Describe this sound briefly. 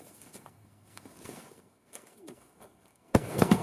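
Near-quiet with a few faint clicks.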